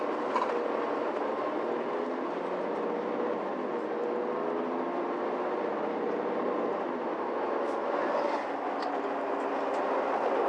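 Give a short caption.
Mercedes-Benz Citaro C2 G articulated bus with its Euro 6 tower-mounted diesel engine running, heard from inside the bus as a steady engine drone over constant rushing noise, its pitch drifting slowly up and down.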